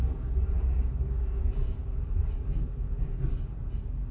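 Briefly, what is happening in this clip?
Tram running along its rails, heard from inside the car: a steady low rumble with a faint hum and scattered clicks from the wheels on the track.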